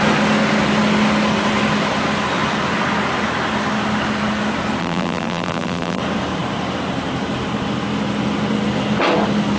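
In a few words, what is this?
car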